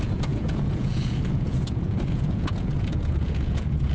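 Chevrolet car engine running loudly and steadily just after a cold start in freezing weather, with scattered sharp clicks over the running.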